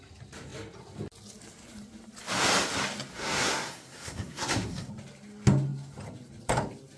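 Sandy soil and stones sliding out of a tipped metal wheelbarrow onto a pile, in two rushes about two and a half and three and a half seconds in. Two sharp knocks follow near the end, the first the loudest sound.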